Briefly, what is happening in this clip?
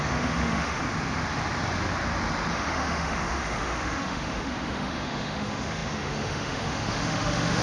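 Road traffic heard through a smartphone's microphone: cars driving past one after another, each engine rising and falling in pitch as it passes, over a steady traffic noise.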